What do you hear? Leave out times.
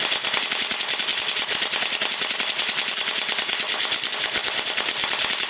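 Mechanical power hammer pounding a hot iron bar with rapid, steady blows, drawing the bar out between its dies.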